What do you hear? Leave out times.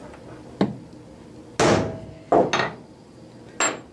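A few light metal clinks as a scrap metal block is set in place.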